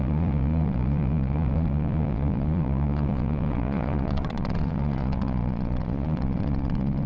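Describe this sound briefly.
Steady running noise of a local train at speed, heard from inside the carriage: a loud, even rumble of wheels on rails with a low hum underneath.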